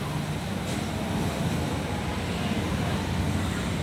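A motor running steadily with a low, even rumble.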